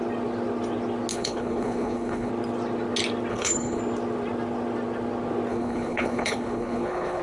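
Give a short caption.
Light clinks and taps of a metal spoon and can against ceramic bowls, scattered irregularly.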